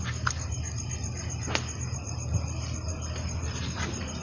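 Crickets trilling steadily in a fast, even pulse, with a couple of sharp clicks, one about half a second in and a louder one near two seconds in.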